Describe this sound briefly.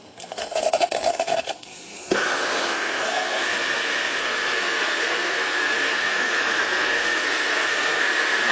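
Metalworking on an old steel motorcycle fuel tank in quick cuts.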